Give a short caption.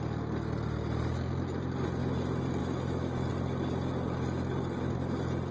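Farmall H tractor's four-cylinder engine running steadily while the tractor drives.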